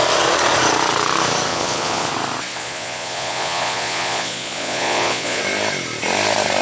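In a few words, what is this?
dirt bike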